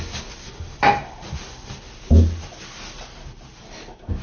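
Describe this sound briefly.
A sponge wiping over freshly hung wallpaper: soft, irregular rubbing against the wall, broken by a few scattered knocks and bumps.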